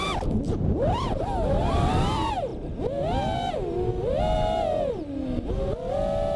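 FPV quadcopter's brushless motors and propellers whining, several close pitches together, swinging up and down with each throttle punch and chop, about once a second.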